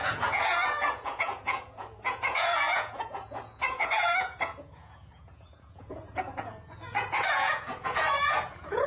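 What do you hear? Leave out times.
Gamefowl roosters crowing again and again, some crows overlapping, with clucking in between.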